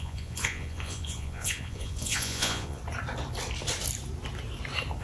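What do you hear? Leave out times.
A person chewing and biting food close to the microphone, here boiled potato from a shrimp boil, with many soft mouth clicks scattered through.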